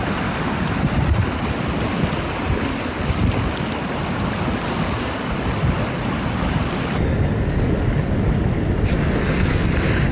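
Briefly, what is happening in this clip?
Steady rush of a river with wind buffeting the microphone.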